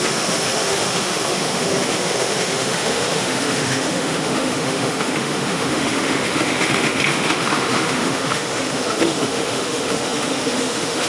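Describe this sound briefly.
Tri-ang model train running: a model diesel locomotive's electric motor whirs and the wagon wheels rattle steadily on the track.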